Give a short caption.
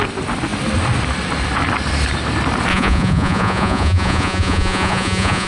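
Yamaha motorcycle cruising on a wet road and speeding up, heard from the rider's seat: engine running under a steady rush of wind and tyre noise, with wind buffeting the microphone.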